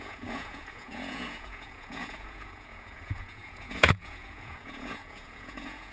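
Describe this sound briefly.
Enduro dirt bike engine revving up and down in quick bursts as it is ridden over a rough, muddy trail.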